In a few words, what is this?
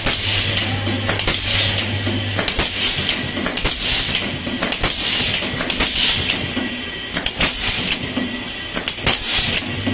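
rivet tool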